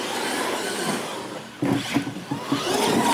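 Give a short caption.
Radio-controlled monster trucks racing on a concrete floor, their motors whining as they accelerate and run the track, mixed with voices of people talking around them.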